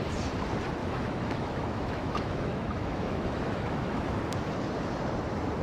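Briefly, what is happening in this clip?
Strong wind buffeting the microphone over the steady rush and slosh of shallow sea water surging around a wader's legs.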